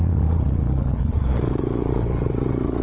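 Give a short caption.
Suzuki DR-Z400SM supermoto's single-cylinder four-stroke engine being ridden, heard from the rider's seat.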